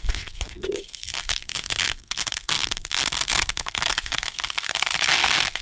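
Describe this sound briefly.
Wide hook-and-loop (Velcro) tape being peeled apart by hand again and again: a dense, crunchy crackling rip in long pulls.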